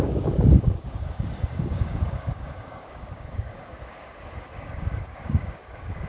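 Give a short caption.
Wind buffeting the microphone in irregular low gusts over a faint, steady outdoor background.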